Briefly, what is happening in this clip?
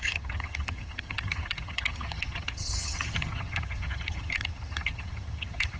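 Rain starting to fall, drops tapping irregularly close to the microphone over a low rumble of wind.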